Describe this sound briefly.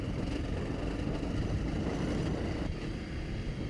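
Honda CRF250 Rally motorcycle riding along a dirt track, its single-cylinder engine running steadily under a heavy rumble of wind and road noise. The sound cuts in suddenly a moment in.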